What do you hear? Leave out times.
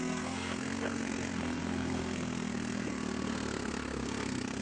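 Snowmobile engine running steadily at a fairly constant speed while towing a person on a rope, heard from on board the machine, its pitch wavering only slightly.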